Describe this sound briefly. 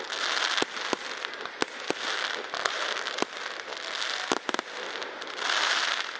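Aerial fireworks display.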